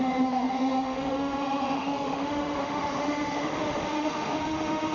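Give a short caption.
Thameslink electric multiple unit pulling away, its traction motors whining with a pitch that climbs slowly as it gathers speed over a rumble of wheels on the rails.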